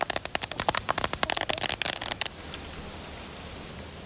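Hot oil sizzling and spattering loudly in a frying pan around a whole pearl spot (karimeen) fish, with dense crackling. It cuts off suddenly about two and a half seconds in, leaving a steady low hiss.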